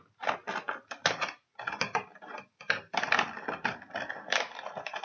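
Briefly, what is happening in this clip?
Stiff clear plastic toy packaging crackling and crinkling in irregular bursts as it is pulled and worked apart by hand to free the figure inside.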